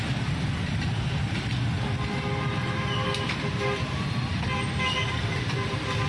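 Busy street traffic: motorcycle and car engines running in a steady rumble, with vehicle horns honking now and then.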